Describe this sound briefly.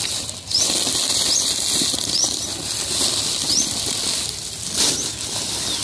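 Woven plastic sack of dry guar straw rustling as it is handled and tipped.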